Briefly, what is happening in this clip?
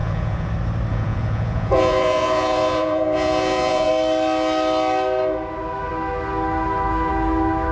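Semi truck diesel engine running, with a multi-chime train-style air horn sounded in long blasts.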